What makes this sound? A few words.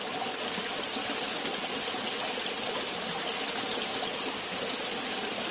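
waterfall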